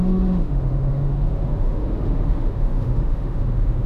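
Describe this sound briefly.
Hyundai i30 Fastback N-Line's 1.4 T-GDi turbo four-cylinder engine and tyre rumble heard from inside the cabin.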